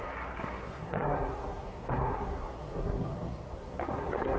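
Aerial firework shells bursting: two loud booms about a second apart, each followed by a rumbling echo, then a quick run of crackling pops near the end.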